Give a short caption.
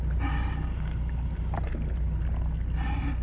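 Fishing boat's engine running with a steady low hum.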